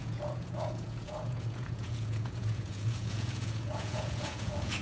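Clear plastic packaging rustling and crinkling as hands unwrap the play tent's white plastic connector pieces, over a steady low hum.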